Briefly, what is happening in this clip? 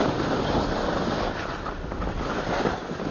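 Skis scraping and carving over firm, chopped-up groomed snow through a series of turns, with wind rushing over the microphone.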